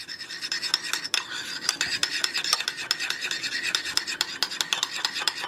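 Metal spoon beating a raw egg in a ceramic bowl: a rapid, continuous run of scraping clicks against the bowl, each with a light ringing tone.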